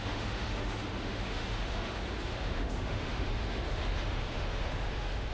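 Heavy diesel demolition machinery running with a loud, steady rumble. Near the end a horn starts to sound over it.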